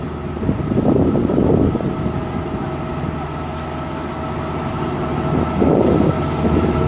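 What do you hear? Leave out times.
LIRR DM30AC diesel locomotive approaching with a train of bilevel coaches.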